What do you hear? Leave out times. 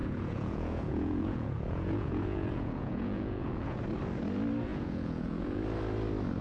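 Dirt bike engine under load, heard from the rider's own bike, revving up and dropping back again and again as the throttle opens and closes along the trail. A steady rushing noise runs beneath it.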